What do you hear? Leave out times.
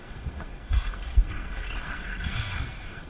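Neoprene-gloved hands and wetsuit scraping and scuffing over wet sandstone during a climb, with a dangling carabiner clinking against the rock in a few sharp clicks.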